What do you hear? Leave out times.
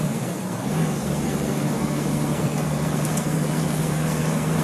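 Drone of a moving vehicle's engine heard from inside the cabin.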